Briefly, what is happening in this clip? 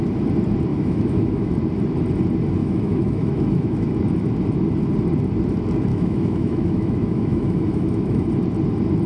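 Airliner cabin noise heard at a window seat: the steady roar of the jet engines and the air rushing past the fuselage during the low descent towards landing, with a faint steady whine above it.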